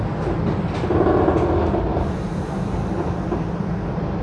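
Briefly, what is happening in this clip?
TTC Flexity Outlook streetcar making a steady low rumble and hum.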